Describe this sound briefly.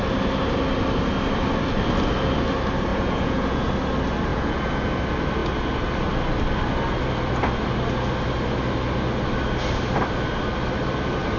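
Double-decker bus diesel engine idling steadily while the bus stands at the stop.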